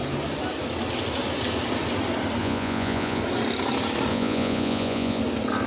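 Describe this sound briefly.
A car driving along a busy street, heard from inside the cabin.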